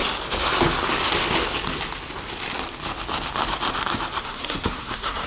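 Bubble wrap and plastic packing crinkling and rustling as hands handle it and pull it out of a padded mailer.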